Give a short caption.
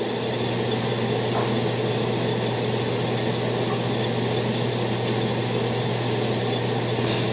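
Dishes and a cabinet door clinking and clicking.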